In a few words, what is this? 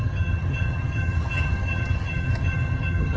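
train horn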